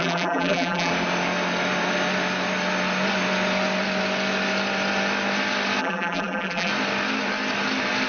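Lada 1200 rally car's four-cylinder engine running hard at a nearly steady pitch, heard from inside the cabin, over a constant wash of tyre and road noise on a snowy road.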